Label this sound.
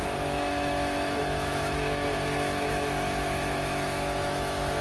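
pressure washer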